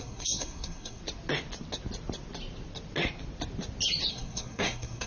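Vocal beatbox pattern made with the mouth: a kick-drum sound about every second and a half, snare-like hissy bursts between them, and quick hi-hat ticks running through.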